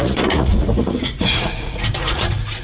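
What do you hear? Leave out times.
Irregular knocks, clunks and rubbing scrapes as hoses, cables and fittings are handled and worked into place by hand around a boat engine.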